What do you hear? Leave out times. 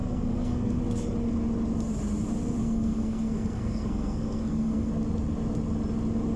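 Scania OmniCity diesel city bus engine running with its cooling fan, heard from inside the cabin.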